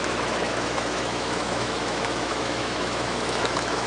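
Water running steadily out of a PVC pipe into a styrofoam shipping box, a fresh inflow that acclimates newly unpacked fish. A steady low hum runs underneath.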